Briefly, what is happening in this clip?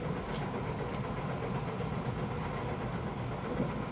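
Kawasaki Nippon Sharyo C751B metro car running between stations, heard from inside the carriage: a steady motor hum over the rumble and clatter of the wheels on the rails.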